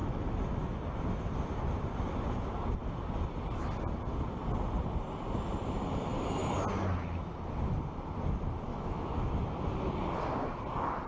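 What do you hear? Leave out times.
Steady road and wind noise from a moving car, heaviest in the low end, with swells as oncoming vehicles pass.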